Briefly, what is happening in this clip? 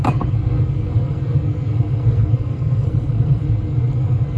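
Scattered light clinks and taps of a spoon, bottles and a stainless steel bowl as sauces are spooned over raw chicken wings.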